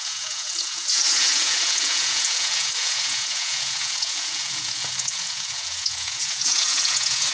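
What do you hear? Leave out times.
Marinated, cornflour-coated chicken pieces deep-frying in hot oil in a wok: a loud, steady sizzle and crackle.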